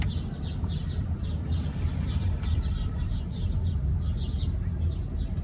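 Small birds chirping, short high notes repeated several times a second, over a steady low rumble; a sharp click just after the start.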